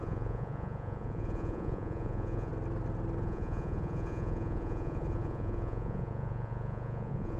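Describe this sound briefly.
BAWAD long-tail outboard mud motor running steadily at working speed, driving a flat-bottomed boat through dense marsh grass. Its note dips briefly a few times as the load changes.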